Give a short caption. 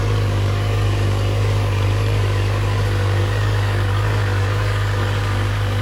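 Kawasaki Ninja ZX-25R SE's 250 cc inline-four engine idling steadily.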